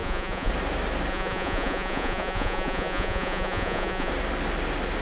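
Steady faint hiss with a constant low hum: room tone and microphone noise, with no other sound standing out.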